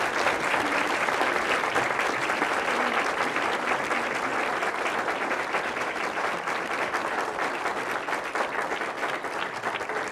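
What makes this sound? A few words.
applause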